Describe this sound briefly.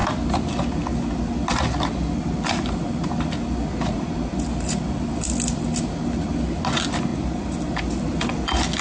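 Lettuce leaves being snapped and torn apart by hand, pieces dropping into a plastic bowl.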